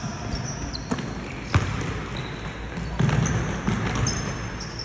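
A basketball bouncing and sneakers squeaking on a hardwood gym floor as players run, with a sharp knock a little under two seconds in.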